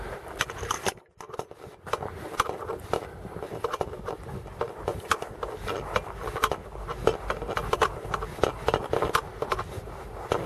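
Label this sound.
rustling leaves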